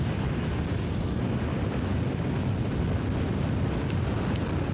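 Steady wind rushing over the microphone of a phone held out on a moving motorcycle, with the bike's engine and road noise underneath.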